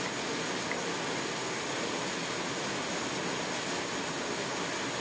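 Steady, even rushing noise with no rhythm or clear pitch.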